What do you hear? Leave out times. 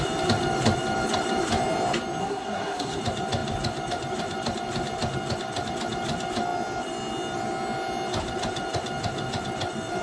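Hydraulic forging press running with a steady motor-and-pump whine while it squeezes and fullers a red-hot steel hatchet head, with scattered small ticks and cracks from the hot metal and dies.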